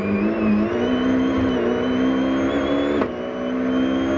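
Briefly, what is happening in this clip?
BMW rally car's engine heard from inside the cabin, driven hard: its pitch keeps climbing under acceleration and dropping back at gear changes and lifts, with several abrupt jumps in the sound.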